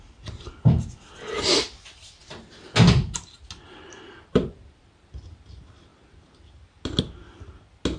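Hand tools being handled while soldering a lead on a battery circuit board: about six scattered light knocks and clicks as a screwdriver and soldering iron are picked up, set down and pressed onto the metal tab. The loudest is a thump nearly three seconds in, and there is a short rustling scrape about one and a half seconds in.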